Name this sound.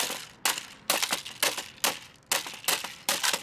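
hammer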